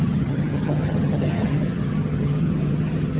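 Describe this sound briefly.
Steady low hum with several level tones, the background drone of supermarket machinery such as refrigerated cases and air handling.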